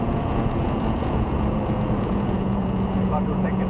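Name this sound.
car engine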